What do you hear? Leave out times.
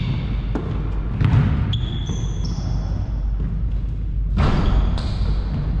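Basketball game on an indoor court: the ball bouncing off the floor again and again, with frequent short, high sneaker squeaks, over a steady low hum.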